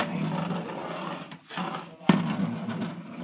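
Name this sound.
cooking pot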